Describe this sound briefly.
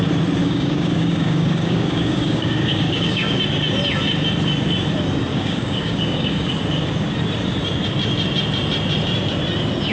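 Steady outdoor background.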